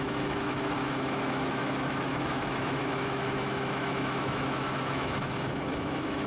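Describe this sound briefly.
Biomass sawdust burner plant machinery running steadily: electric motors, a belt conveyor carrying sawdust, a crusher and a blower. It makes a constant hum with several held tones.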